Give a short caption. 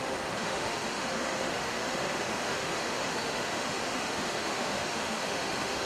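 Steady rushing noise on an Airbus A320 flight deck in flight: air streaming past the cockpit and the ventilation fans, with a faint steady hum under it.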